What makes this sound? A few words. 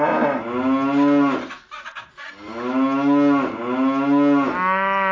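mooing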